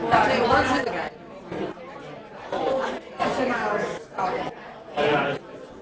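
Indistinct chatter: people talking among themselves, the words not clear enough to make out.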